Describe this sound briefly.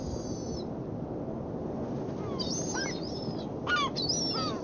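Gulls calling over a steady wash of surf.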